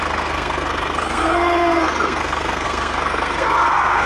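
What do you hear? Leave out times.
A vehicle engine running steadily.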